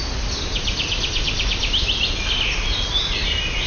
Birds chirping on a lazy spring afternoon, at this natural getaway from the small city of Dessau. Recorded on Roland R-05.